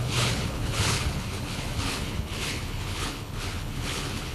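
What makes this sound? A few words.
plastic bag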